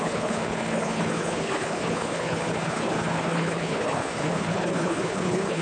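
Twin-rotor RC scale model Chinook helicopters flying at close range, a steady drone of rotor blades and drive with a constant pitched whine that shifts slightly about three and a half seconds in.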